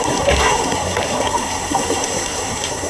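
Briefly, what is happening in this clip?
Muffled underwater water noise on a reef, with a few short sharp clicks.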